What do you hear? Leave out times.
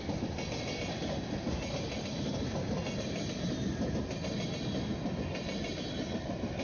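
Freight train passing close by.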